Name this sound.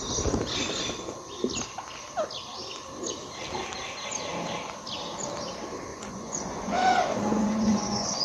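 parakeet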